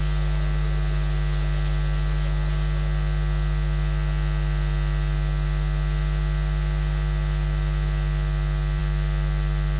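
Steady electrical mains hum on the audio line: an unchanging low drone with a stack of evenly spaced overtones.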